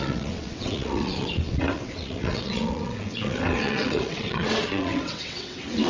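Sows grunting in short, irregular calls, several overlapping, with one louder, sharper cry about four and a half seconds in.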